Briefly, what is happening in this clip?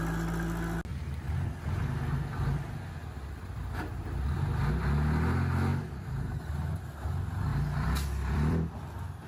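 Bulldozer's heavy diesel engine working, its pitch and loudness rising and falling as it takes load.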